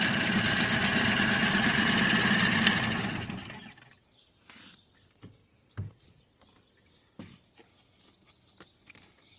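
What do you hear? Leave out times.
1966 Mercury Merc 39 single-cylinder two-stroke outboard running steadily in a test tub, easing off briefly and picking up again.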